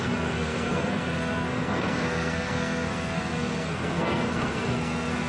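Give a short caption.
Caterpillar 320C excavator's diesel engine running steadily under load, with about a dozen sharp metallic clanks from the bucket and boom linkage as it presses and spreads loose soil.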